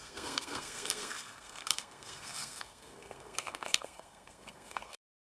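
Folded origami paper being pressed flat and handled: soft rustling and crinkling with a few sharp crackles of creasing paper, breaking off to complete silence about five seconds in.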